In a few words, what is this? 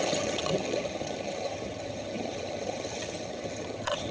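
water splashing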